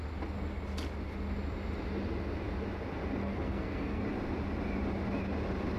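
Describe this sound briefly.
Diesel freight train approaching.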